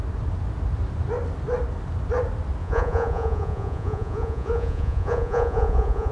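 Short, pitched animal calls, like a dog yelping or barking, repeating in clusters from about a second in, over a steady low rumble of background hum.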